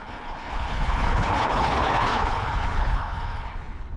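A 2012 BMW 535i xDrive sedan driving past on the road. Its rush of engine and road noise swells to a peak about two seconds in, then fades as it goes by.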